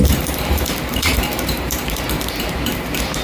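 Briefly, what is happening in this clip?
Metal spoon stirring in a small ceramic bowl, clinking against its side a few times at irregular moments.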